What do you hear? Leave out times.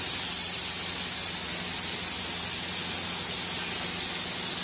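Compressed-air paint spray gun hissing steadily as it sprays paint onto a car body, over a steady low hum.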